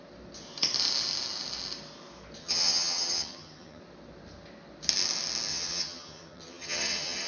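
Arc welding on a steel frame: four short welding bursts, each about a second long, separated by brief pauses, over a steady background hum.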